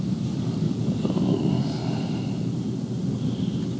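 Steady low rumbling background noise, with no distinct events.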